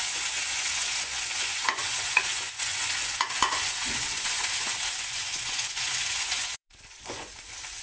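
Onion and tomato tadka frying in ghee in a pan, a steady sizzle with the scrape and tap of spatulas stirring it against the pan. The sound drops out for a moment about six and a half seconds in, then the sizzle goes on a little quieter.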